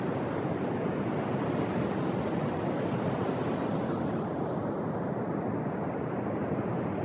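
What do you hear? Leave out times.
Ocean surf washing onto the beach.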